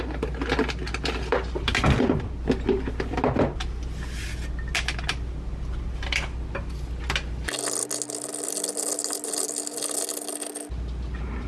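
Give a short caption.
Wooden spoon knocking and scraping against a ceramic bowl and a pan as kimchi nabe is spooned out, in scattered clicks and clatters.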